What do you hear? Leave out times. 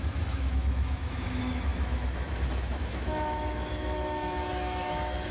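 Freight train's lead diesel locomotive sounding its multi-tone air horn as it approaches and passes.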